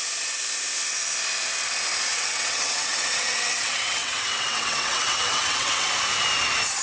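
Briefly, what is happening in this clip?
Abrasive cut-off saw (chop saw) grinding through square steel stock with a steady harsh hiss.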